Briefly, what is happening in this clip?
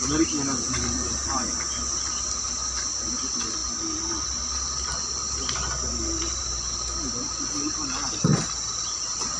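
Steady, shrill insect chorus.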